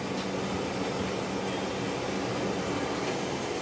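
Steady roaring hum of a gas stove burner alight under a wok, with kitchen fans running. Nothing starts or stops.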